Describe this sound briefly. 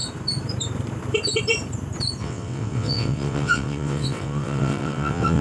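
Motorcycle engine running steadily on a rough dirt-and-gravel trail, with rattles and knocks from the bike jolting over bumps.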